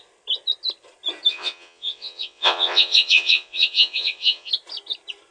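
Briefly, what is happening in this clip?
A young chicken chick peeping loudly and rapidly, each peep a high note sliding downward.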